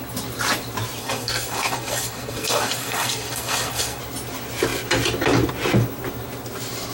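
Handling noise as a wooden speaker cabinet is picked up and fitted against the side of the stereo unit: scattered light clicks and knocks, with two sharper knocks about five seconds in, over a faint steady low hum.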